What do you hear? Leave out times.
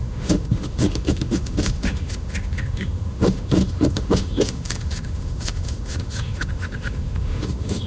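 Knife blade scraping the scales off a bluegill, a rapid run of short rasping strokes.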